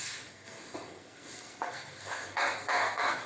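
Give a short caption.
Chalk writing on a blackboard.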